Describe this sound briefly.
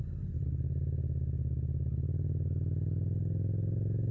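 Yamaha MT-07 (FZ-07) 689 cc parallel-twin engine and exhaust running at low road speed, the pitch rising and falling gently with small throttle changes.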